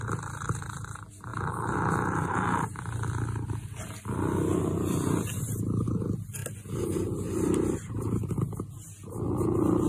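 Domestic tabby cat purring continuously while being stroked under the chin and along the body. The purr rises and falls with each breath in and out, about every second and a half.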